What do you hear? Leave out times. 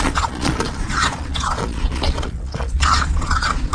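Close-miked chewing of soft, powdery ice.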